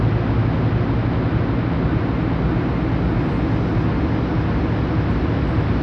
Sound effects > Other
End-of-the-world environment (Ambiente do fim do mundo) With long tail
This is an effect to use for: anguish, evil, bad things, shortness of breath, madness, irritation, dread, terror, cemetery, bleeding, and even the end of times.
pain, Tensao, subterrneo, dor, anguish, terror, angustia, espaco, ambiente, tension, underground, environment, space